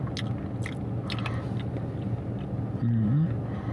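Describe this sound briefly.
A person chewing a soft, chewy gummy with the mouth closed: scattered small wet mouth clicks.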